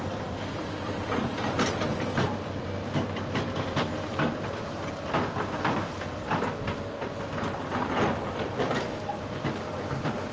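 SANY crawler excavator's diesel engine running steadily under load while it digs, with frequent irregular sharp clanks and knocks as it works.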